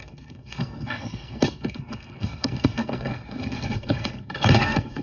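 Fingers tapping, scraping and clicking on a white shoe box's lid while working to pry it open, a run of light irregular clicks and rustles. A sharper snap comes about a second before the end.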